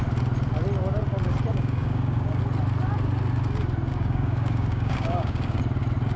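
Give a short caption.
A vehicle engine running steadily, a continuous low drone as from inside or on a moving vehicle, with faint voices over it.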